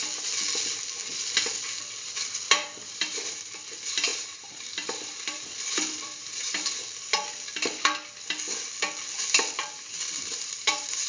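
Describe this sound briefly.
Onion, tomato and dried red chillies sizzling in hot oil in a stainless steel pot, as a spatula stirs them. The sizzle is steady, with frequent irregular scrapes and taps of the spatula on the metal.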